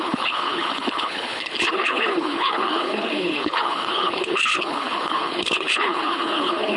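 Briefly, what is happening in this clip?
Underwater sound picked up by a camera in a waterproof housing on a fishing line, with a fish fighting on the hook and sharks closing in: a wavering, warbling tone with sharp clicks and knocks scattered through it.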